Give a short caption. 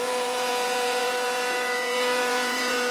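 Reverse osmosis desalination unit running: a loud, steady pitched machine hum.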